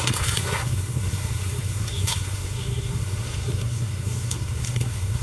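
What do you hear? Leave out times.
Wind buffeting the microphone as a steady low rumble.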